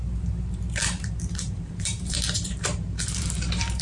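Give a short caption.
Shrink-wrap plastic and sublimation paper being peeled off a stainless steel jar: faint crinkling and tearing.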